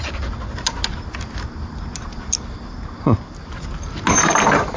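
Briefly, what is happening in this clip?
Aussiedoodle puppy panting. Scattered clicks and knocks run throughout.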